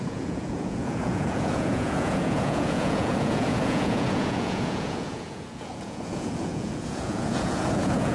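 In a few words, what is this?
ocean surf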